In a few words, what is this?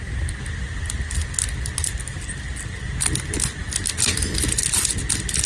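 straw wrapper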